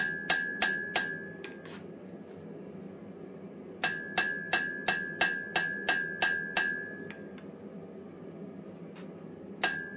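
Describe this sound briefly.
A hand hammer forging a red-hot steel ball peen hammer head on an anvil.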